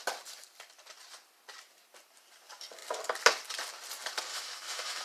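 Cardboard shipping box being opened by hand: scattered taps and scrapes on the cardboard, then rustling and crinkling of the packing wrap in the second half, with one sharp knock about three seconds in.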